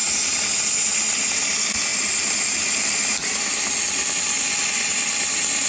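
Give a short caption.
Lego Power Functions motor driving a Lego centrifugal water pump: a steady whir of the motor and plastic gears, mixed with water spraying and splashing from the pump's outlet.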